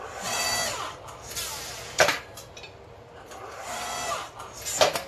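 Electric log splitter's motor and hydraulic pump, converted to a forge press, whining in two short runs, the first dipping slightly in pitch. Two sharp metallic strikes come about two and four and a half seconds in.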